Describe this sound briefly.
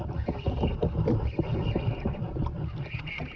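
Knocks, rumble and water sounds from a fishing kayak while an angler fights a hooked alligator gar, with shouted exclamations. The sound starts suddenly and loud, with several louder noisy outbursts later on.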